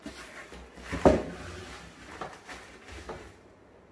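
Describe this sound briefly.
Stainless steel pots and containers clinking and knocking as they are handled and moved out of a kitchen cupboard.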